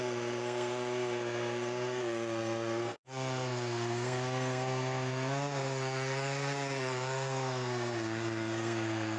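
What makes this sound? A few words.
chainsaw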